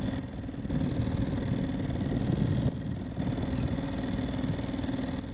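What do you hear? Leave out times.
Small 2.6 hp outboard motor running steadily as it drives the loaded boat through the water, a constant hum that does not rise or fall in pitch.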